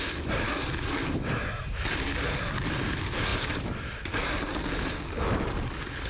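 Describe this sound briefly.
Wind buffeting the action camera's microphone as a hardtail mountain bike descends a dirt trail at speed. Beneath it run tyre rumble and the frequent rattles and knocks of the bike over bumps and roots.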